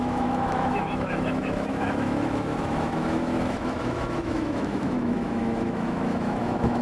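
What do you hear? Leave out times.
Porsche 930 Turbo's air-cooled turbocharged flat-six running hard at track speed, heard from inside the cabin. The engine note holds steady.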